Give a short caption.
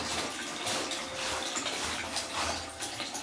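Running water splashing steadily and unevenly while a dog is washed in a bath.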